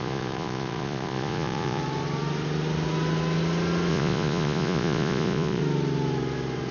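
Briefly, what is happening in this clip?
Saurer SPz A1 armoured personnel carrier's diesel engine running under load while driving, its revs rising and falling.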